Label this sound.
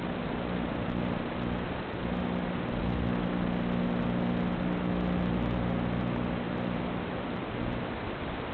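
radio static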